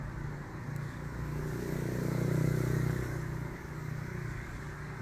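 A car engine running at low speed, a steady low hum that swells louder in the middle and then eases back.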